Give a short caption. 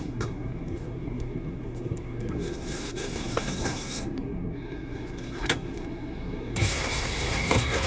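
Home cooking sounds in quick succession: a knife cutting sausage on a plastic cutting board, sausage and eggs sizzling in a frying pan as a spatula stirs and scrapes them, and plates and utensils clinking.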